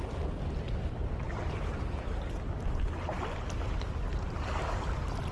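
Wind buffeting the microphone over small waves lapping against shoreline rocks, with a single short thump about two and a half seconds in.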